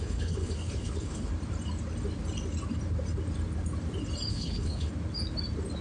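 River water lapping and splashing close to the microphone over a steady low rumble.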